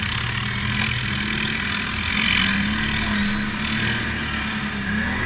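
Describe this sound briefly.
ATV engine running at varying throttle, its pitch rising and falling as the rider works along the trail.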